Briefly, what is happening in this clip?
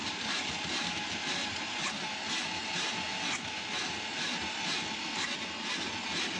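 Electric drain-cleaning machine running steadily, its motor spinning the cable into a plugged kitchen sink drain, with regular knocking throughout.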